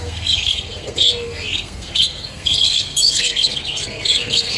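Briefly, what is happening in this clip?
A flock of caged budgerigars chirping and chattering continuously, a dense stream of short, high-pitched calls.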